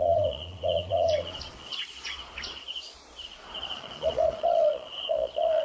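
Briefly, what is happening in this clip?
Spotted dove cooing over and over in short phrases of a few notes.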